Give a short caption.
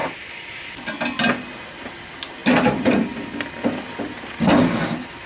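Metal frying pan knocking and scraping against the top of a wood-burning stove.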